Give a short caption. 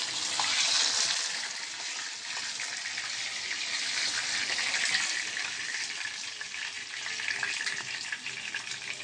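Pieces of koduva (Asian seabass) deep-frying in hot oil, a steady crackling sizzle of fish that is fried through on both sides and being lifted out one by one.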